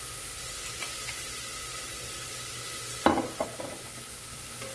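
Chopped garlic sizzling in olive oil in a pot, a steady frying hiss as the garlic browns, with one short knock about three seconds in.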